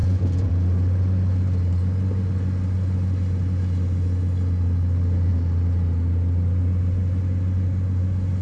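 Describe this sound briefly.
Diesel engine of heavy earthmoving machinery running steadily under load.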